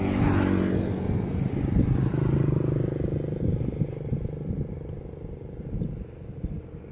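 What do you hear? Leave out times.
A motor vehicle passing on the road.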